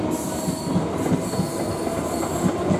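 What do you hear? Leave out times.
Electric multiple unit (EMU) local train pulling out and gathering speed: a steady motor whine that slowly rises in pitch, over continuous clicking of wheels on the rails.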